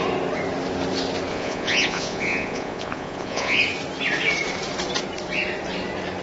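Short soft bird calls, one every second or so, some with a quick falling sweep, from a flock of sulphur-crested cockatoos and hens foraging together. There is a brief flutter of wings about midway.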